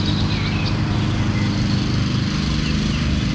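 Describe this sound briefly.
A steady low engine hum that runs on without change, with short bird chirps scattered over it.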